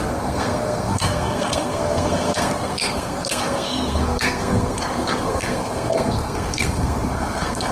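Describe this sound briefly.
A person chewing spicy instant fire noodles, with scattered small clicks and smacks throughout.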